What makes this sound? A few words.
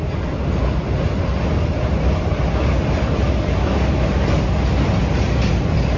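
train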